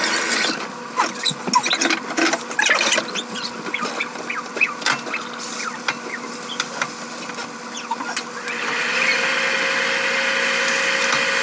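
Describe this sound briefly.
Kitchen handling sounds while assembling tacos at the stove: scattered clicks, taps and brief rustles of utensils, tortillas and food packaging over a steady background hum.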